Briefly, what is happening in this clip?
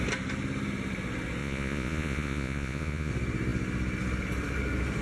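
Hokuto 220HD mini excavator's engine running under hydraulic load as the boom, arm and swing are worked.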